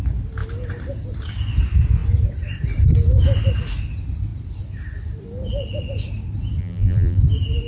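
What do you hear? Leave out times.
Wild birds calling over and over.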